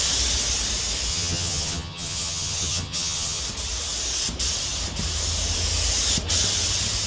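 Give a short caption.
HVLP gravity-feed paint spray gun running on compressed air: a steady loud hiss of air and atomised paint.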